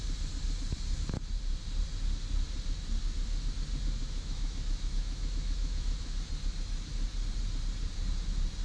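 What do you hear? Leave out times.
The Holden VZ Crewman's 3.6-litre V6 idling roughly, heard from inside the cab as a low, uneven rumble over a steady hiss. The mechanic suspects a vacuum leak.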